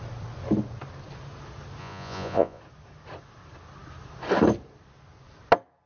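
Irregular wooden knocks and thuds as a hewn log floor joist is worked into its pocket in the sill log, the loudest about four and a half seconds in, then two short sharp knocks near the end.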